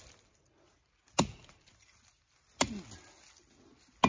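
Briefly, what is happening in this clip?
Felling axe chopping into the trunk of a standing red oak.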